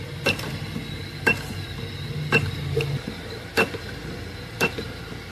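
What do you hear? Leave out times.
Handheld spot welder firing on copper strip on a lithium-ion battery pack.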